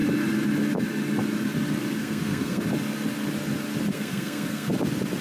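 Electric guitar chord ringing out through the amp and slowly fading, with scattered light clicks and taps over it, more of them near the end.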